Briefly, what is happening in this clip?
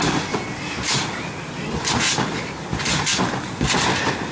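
Garden trampoline being bounced on.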